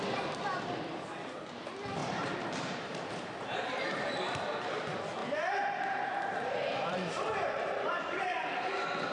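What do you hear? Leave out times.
Echoing din of a youth indoor football game in a sports hall: children shouting and calling, with the ball being kicked and thudding off the floor and side boards.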